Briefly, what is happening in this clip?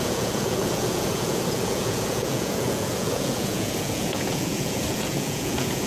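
Rocky jungle stream flowing over small cascades, a steady wash of water.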